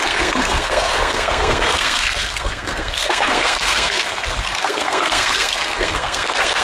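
Water splashing several times as a man scoops handfuls of canal water over his head and face, over the steady trickle of the flowing canal.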